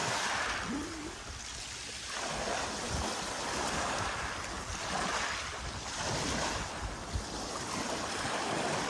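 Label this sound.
waves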